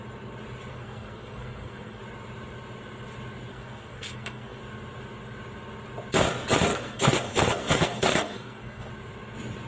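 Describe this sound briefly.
Pneumatic impact wrench run in two sets of short rattling bursts on bolts under a Toyota Land Cruiser.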